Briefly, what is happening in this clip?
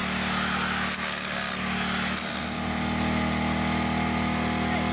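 Small engine running steadily at an even speed.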